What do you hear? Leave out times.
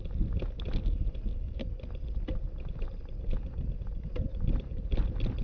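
Wind rushing over the microphone and an Element Pikes folding bike rattling and jolting over a rough dirt track, with frequent small knocks throughout.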